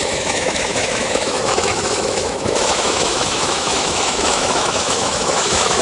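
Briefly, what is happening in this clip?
Strong jet of water gushing from a white PVC pipe outlet and splashing onto wet ground.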